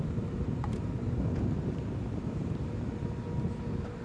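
Low, uneven rumble of wind buffeting the microphone outdoors, with a faint steady hum underneath.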